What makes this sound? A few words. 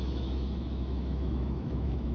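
car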